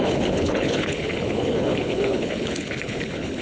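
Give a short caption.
Mountain bike descending a dirt trail.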